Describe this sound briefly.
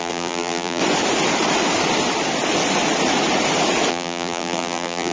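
Steady rush of flowing stream water: an even, unbroken noise.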